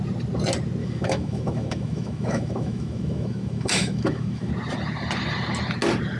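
Short sharp clicks and snaps as cable ties are pulled tight and their tails cut with hand cutters on a walk-in cooler evaporator's fan motor wiring. The two loudest snaps come about three and a half and five and a half seconds in. A steady low machine hum runs underneath.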